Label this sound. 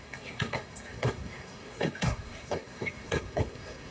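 cat paws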